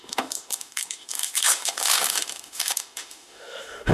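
Foil wrapper of a hockey card pack crinkling and tearing as it is opened by hand, in quick rustling bursts, followed by one loud, low thump near the end.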